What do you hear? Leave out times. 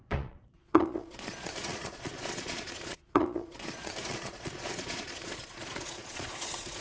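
Kitchen handling sounds while a bowl of cornflakes and milk is made: a few knocks and clunks at the fridge.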